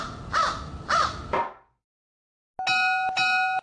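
A crow cawing four times in quick succession, then, about three seconds in, a bell-like notification chime rings twice in about a second.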